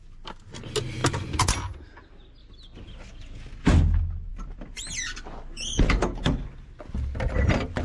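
Service-truck body compartments being handled: metal clacks and knocks, a heavy thunk about halfway through, a brief squeak just after, then more clatter as a compartment door is opened.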